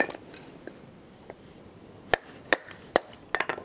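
A baton striking the spine of a Cold Steel Survivalist knife, driving its blade through a branch: sharp wooden knocks, a couple at the start, then after a pause of about two seconds a quicker run of about five strikes.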